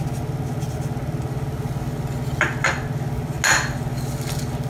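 Two soft clicks and then one sharper clink about three and a half seconds in, from kitchen things being handled, over a low steady hum.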